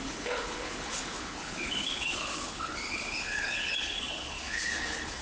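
Small caged birds chirping in the background: a scattered series of short, high chirps at varying pitches over a faint steady room hum.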